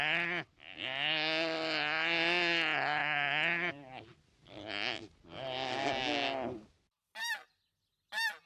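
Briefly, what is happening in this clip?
Animal calls.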